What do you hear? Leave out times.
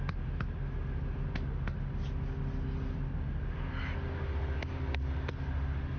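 Semi truck's diesel engine idling steadily, with scattered sharp clicks over it.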